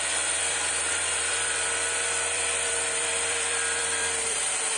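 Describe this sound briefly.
Handheld corded circular saw cutting through an MDF sheet, running steadily under load with a whine that shifts slightly in pitch as it feeds.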